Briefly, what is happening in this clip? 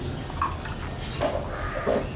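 Steel ladle clinking and knocking against a steel bowl and the rim of a kadai while hot milk is scooped up and poured across: about ten light knocks at uneven intervals.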